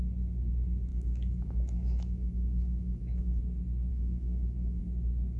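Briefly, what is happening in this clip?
Steady low hum.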